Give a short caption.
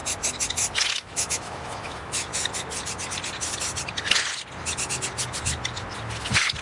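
Aerosol spray paint can hissing in repeated short bursts as a coat of paint is sprayed on.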